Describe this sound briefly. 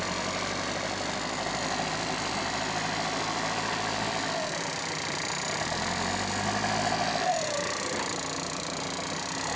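Escorts backhoe loader's diesel engine working under load as the front bucket pushes and lifts soil.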